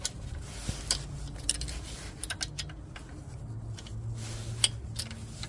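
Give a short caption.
Light, irregular metallic clicks and clinks from a small hand wrench turning the oil pump mounting bolts on a Harley-Davidson Sportster engine, over a low steady rumble.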